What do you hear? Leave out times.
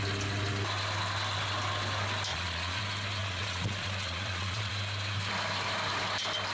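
Electric belt conveyor carrying wood-ear mushroom grow bags, its motor running with a steady low hum. A few knocks come through as the bags are handled.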